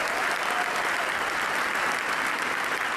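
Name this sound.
crowd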